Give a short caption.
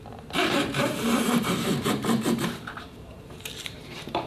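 Wooden hand plane cutting along a board in three long strokes.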